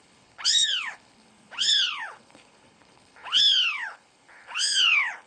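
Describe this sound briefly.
Four-day-old Maine Coon kittens mewing.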